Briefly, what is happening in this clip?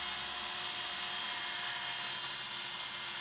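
Oster Classic 76 electric hair clipper with a number one blade running with a steady hum as it cuts and tapers short hair at the nape and around the ear.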